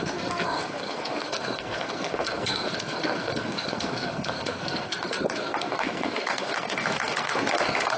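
Hoofbeats of a cantering horse on the arena footing, getting louder and sharper from about four and a half seconds in as it comes close, over a steady murmur of crowd voices.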